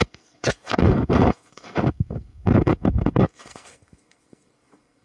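Rubbing and bumping on the microphone, several rough bursts over about three and a half seconds, then quiet.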